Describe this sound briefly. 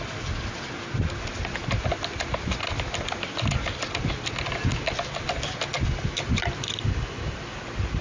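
Irregular small clicks and light knocks of a hand socket driver turning and seating the bolts that hold the plastic fuel tank onto a Ryobi grass trimmer's engine.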